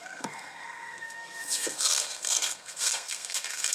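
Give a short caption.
Hands at work on a personal watercraft's hull.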